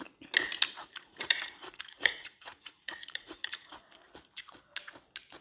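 A person chewing a mouthful of fried rice close to a clip-on microphone, with a metal fork and spoon scraping and clicking against a ceramic plate as she stirs and scoops. The sound is a run of short, irregular clicks and crackles.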